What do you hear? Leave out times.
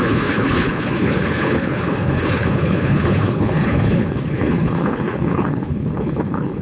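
Cessna Citation CJ3+ business jet's twin Williams FJ44 turbofans spooling up for takeoff.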